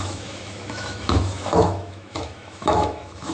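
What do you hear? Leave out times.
Hands kneading cornmeal-and-flour dough in a stainless steel bowl.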